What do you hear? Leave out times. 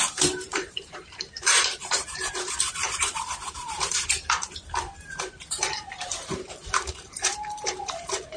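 Close-miked eating of Afang soup and fufu by hand: wet mouth clicks and chewing.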